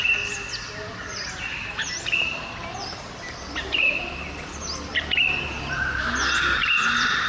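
Small birds chirping repeatedly outdoors: short, high notes with quick downward sweeps, coming every second or so over a steady background hiss. The hiss swells near the end.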